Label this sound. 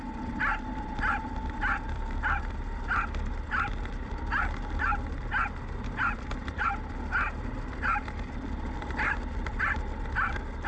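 dog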